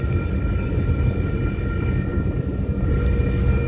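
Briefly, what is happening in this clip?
Freight train of boxcars and covered hoppers rolling past a grade crossing: a steady low rumble of wheels on rail.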